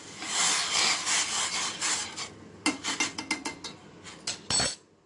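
A metal spoon scraping and stirring in a steel pot of simmering cumin tea, stirring in the added sugar. It is followed by a quick run of sharp metallic clicks and taps that stops suddenly about four and a half seconds in.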